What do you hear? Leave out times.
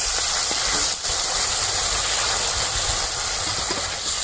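Turmeric-coated rewa fish pieces going into hot mustard oil in a kadhai.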